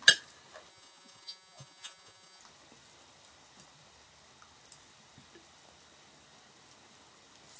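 Chopsticks clicking sharply once against a plate just after the start, followed by a few faint ticks of picking at food, then near quiet.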